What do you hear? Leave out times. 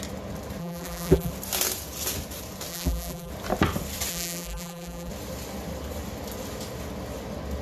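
Clear plastic wrap being cut and pulled off a bamboo cheese board, crinkling, with a few sharp knocks as the board is handled.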